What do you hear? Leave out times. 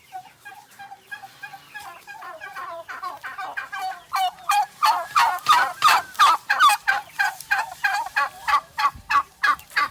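A flock of domestic turkeys calling in runs of quick, repeated notes. The calls come in a burst early on, ease off.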